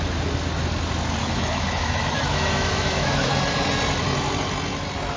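Vintage tractor engines running steadily as a convoy drives slowly past, led by a grey Ferguson tractor passing close by with a low, even engine note.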